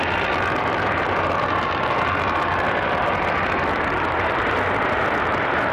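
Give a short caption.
Twin jet engines of an F/A-18 Super Hornet at takeoff power on the takeoff roll.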